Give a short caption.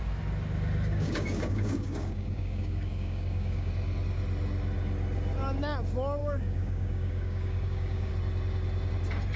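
Rollback tow truck's engine running steadily with the PTO engaged, driving the hydraulic pump while the control levers winch a car onto the bed.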